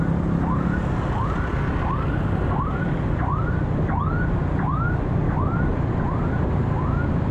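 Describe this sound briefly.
Steady wind and road noise from riding a scooter in traffic.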